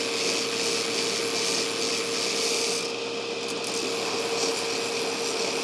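Belt grinder running with the steel shank of a hardy fuller pressed against the abrasive belt, grinding it down to fit inside square tubing: a steady machine tone under a grinding hiss that swells and eases, dropping away briefly about three seconds in.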